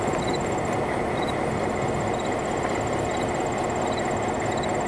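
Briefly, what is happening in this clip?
EMD GP9 diesel locomotive, a 16-cylinder two-stroke, idling at a standstill with a steady engine rumble.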